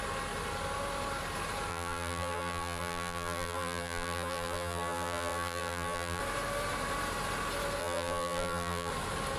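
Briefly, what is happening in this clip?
Kubota tractor's diesel engine running steadily under load while pulling a disc harrow through dry soil, with a steady whine held over the engine noise.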